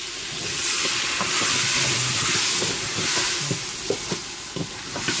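Onion, tomato, herbs and spices frying in oil in an aluminium couscoussier pot with a steady sizzle. A wooden spoon stirs them, knocking lightly against the pot's sides.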